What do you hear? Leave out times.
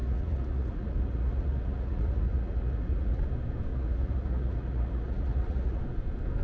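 JR Shikoku 8000 series electric limited express train running along the line: a steady low rumble of the moving train.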